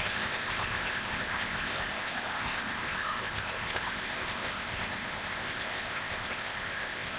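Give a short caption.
Steady rush of water running into a concrete fry tank.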